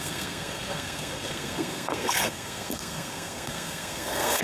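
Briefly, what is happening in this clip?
A chef's knife cutting onions on a wooden cutting board.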